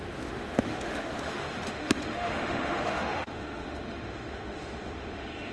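Ballpark crowd ambience with scattered distant voices from a sparse crowd, and two sharp pops about a half and two seconds in. The ambience drops suddenly to a quieter level a little past halfway.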